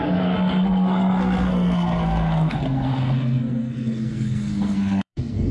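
Aston Martin Vantage race car's twin-turbo 4.0-litre V8 running hard through a corner, with a sharp upshift about two and a half seconds in. The sound cuts out for a moment near the end, and another race car engine follows.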